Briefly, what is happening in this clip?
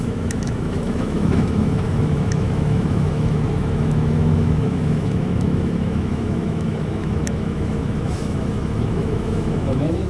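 Inside the cab of a Renault Trucks T 460 tractor on the move: the steady hum of its diesel engine mixed with road noise.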